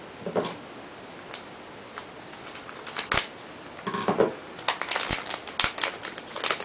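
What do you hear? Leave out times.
Foil Yu-Gi-Oh booster pack wrappers crinkling and rustling in irregular bursts, with sharp little clicks, as packs are opened and cards handled.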